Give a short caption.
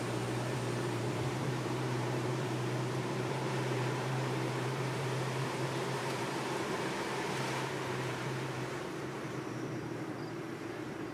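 Car engine and tyre noise heard from inside the cabin while driving, a steady low hum under road roar.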